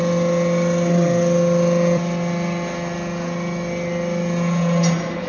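Vertical hydraulic briquetting press for aluminium chips running: a steady hum from its hydraulic power unit. The tone shifts and drops a little about one and a half seconds in, and a short hiss comes near the end.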